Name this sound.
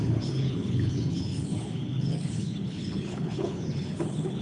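songbird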